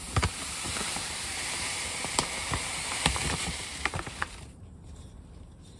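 Malted barley powder pouring into a cotton cloth in a bowl: a steady rushing hiss with scattered ticks of grains, stopping about four and a half seconds in. After that only quieter handling of the cloth.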